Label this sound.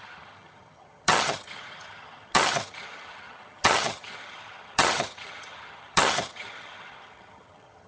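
pistol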